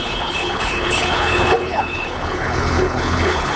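Street traffic noise, with a vehicle engine running close by; its low hum grows stronger in the second half, over faint background voices.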